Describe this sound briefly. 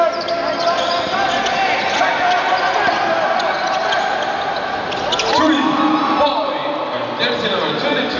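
A basketball dribbled on a hardwood court in a large indoor hall, with voices calling out throughout and short sharp knocks scattered through.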